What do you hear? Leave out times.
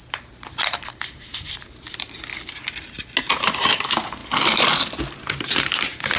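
Packaging crinkling and items being handled in a cardboard box: irregular rustling with scattered clicks, in two long stretches with a short pause between.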